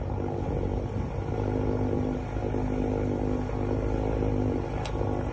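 Pressure jetter's motor and pump running steadily with a constant humming drone, driving water down the jetting hose to clear a sewer-drain blockage. A short sharp click about five seconds in.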